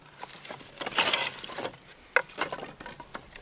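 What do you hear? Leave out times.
Sticks of dry firewood clattering and knocking against each other as they are picked up off the sand and gathered into an armful, with a few sharp wooden knocks.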